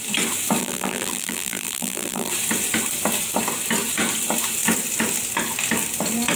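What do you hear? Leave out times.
Chopped garlic sizzling in a little hot oil in a non-stick frying pan.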